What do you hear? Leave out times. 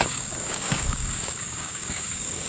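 A steady high-pitched insect chorus, with a few faint footsteps on the forest floor.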